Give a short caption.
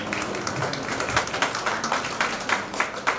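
Audience clapping.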